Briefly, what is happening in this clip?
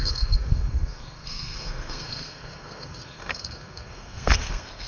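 Insects droning steadily at a high pitch.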